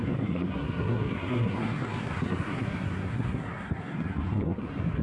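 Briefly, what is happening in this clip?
Wind buffeting the microphone of a moving two-wheeler, with the running engine and road noise underneath.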